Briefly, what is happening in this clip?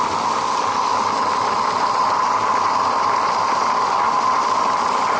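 Electric food processor running steadily as it grinds onions, peppers and herbs into a seasoning paste.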